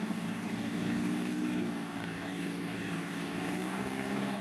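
Rock crawler buggy's engine running at low revs as the buggy climbs a rock ledge, the pitch stepping up slightly near the end.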